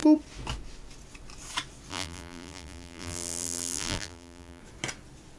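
Pokémon trading cards and a foil booster pack being handled: cards sliding and rustling in the hands, with a short crinkling tear of the foil wrapper in the middle. A brief, sharp squeak about half a second in is the loudest sound.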